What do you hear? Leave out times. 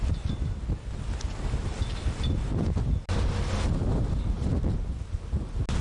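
Strong wind buffeting the microphone on the deck of a moving harbour tour boat, over the rush of water from the boat's wake.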